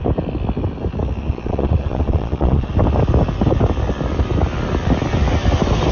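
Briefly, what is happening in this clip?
Wind buffeting the microphone of a phone held out of a moving car's window, over road and engine noise.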